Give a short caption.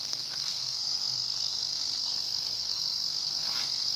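Steady high-pitched drone of a summer insect chorus. Under it come faint clicks and rustles of a backpack's straps and carabiners being handled.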